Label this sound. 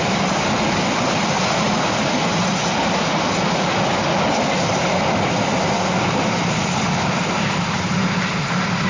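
train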